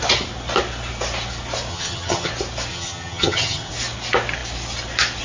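Kitchen knife cutting through green bean pods held in the hand, making sharp snapping clicks about six times at uneven intervals, with a steady low hum underneath.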